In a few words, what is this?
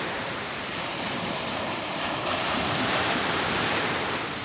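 ocean waves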